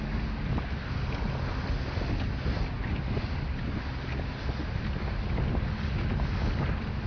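Wind buffeting the microphone over the steady running of an inflatable motor boat's engine, with water slapping and splashing against the hull as it runs through chop.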